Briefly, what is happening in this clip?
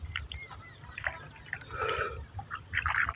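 Domestic ducks dabbling at the muddy edge of a pond, their bills working through shallow water and mud in faint, irregular wet clicking and smacking sounds, louder in a few short patches.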